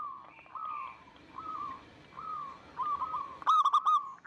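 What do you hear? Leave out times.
Zebra dove (perkutut) singing.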